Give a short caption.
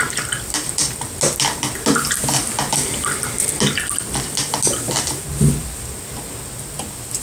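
A paintbrush being rinsed in a glass jar of water.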